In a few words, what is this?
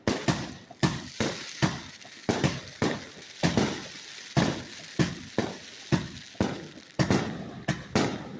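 firework cake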